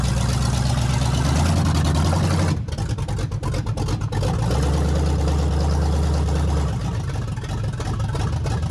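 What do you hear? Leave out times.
383 stroker small-block V8 with a big cam running with a choppy, pulsing idle.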